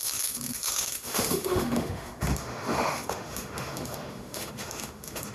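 Fingernails picking and scratching at packing tape on a cardboard box: faint irregular scrapes and small taps, with one firmer tap about two seconds in.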